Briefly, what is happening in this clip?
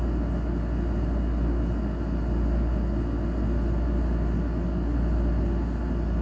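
Steady low rumble with a faint, even hum; no distinct events.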